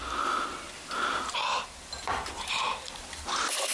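Kitchen handling sounds: dishes and utensils clinking, with two sharp clicks, one at the start and one a couple of seconds in, and a denser scratchy rustle in the last half second.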